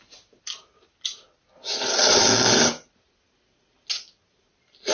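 Noodles slurped twice, each a noisy rush about a second long, with a few faint clicks of chewing between.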